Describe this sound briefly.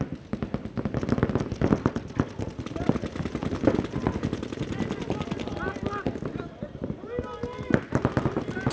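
Paintball markers firing in rapid streams of shots, several at once. Players' voices call out between and over the shots.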